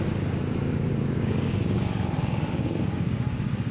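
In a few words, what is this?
vehicle engine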